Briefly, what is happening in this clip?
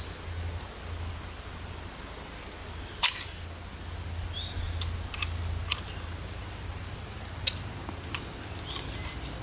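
Bersa Thunder .22 LR pistol: scattered small metallic clicks as it is handled.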